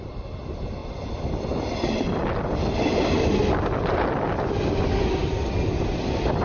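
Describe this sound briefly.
Yellow JR West 115-series electric train passing close by, its wheels clattering over the rail joints.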